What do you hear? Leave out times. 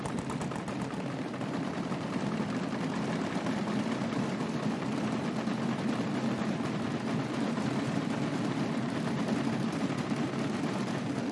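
Many wooden boxes beaten rapidly and without a break by a group of drummers, making a dense, continuous rattling clatter that carries through a reverberant church. This is the Good Friday drumming done in place of church bells while the Blessed Sacrament is carried to the main altar.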